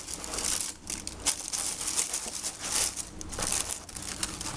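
Cardboard product boxes and their paper packaging rustling and crinkling in a run of short, uneven bursts as they are handled.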